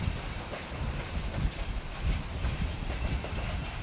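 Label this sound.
freight train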